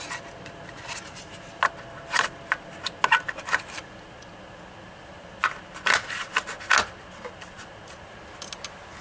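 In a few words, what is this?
battery terminal cover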